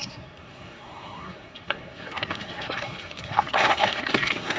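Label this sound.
keepnet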